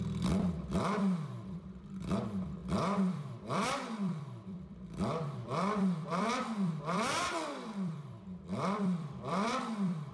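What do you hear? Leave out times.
2022 Kawasaki Z1000's inline-four engine running through an aftermarket full exhaust system, stationary in neutral. After a brief steady idle it is revved over and over in quick throttle blips.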